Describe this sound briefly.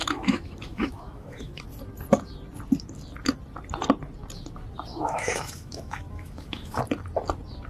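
Close-miked eating.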